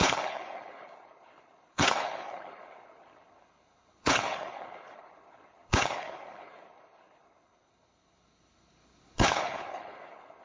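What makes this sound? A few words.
pistol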